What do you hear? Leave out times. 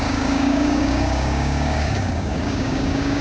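Vehicle engine running while driving a winding road.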